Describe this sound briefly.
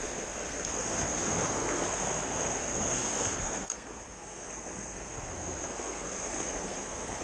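Small sea waves washing and lapping around rocks at the water's edge, a steady wash.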